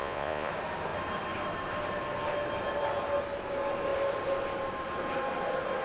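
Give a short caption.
Airbus A321neo's twin turbofan engines at takeoff power as the airliner lifts off and climbs away.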